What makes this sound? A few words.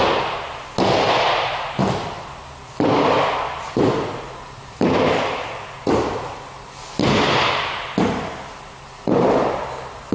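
dumbbell exercise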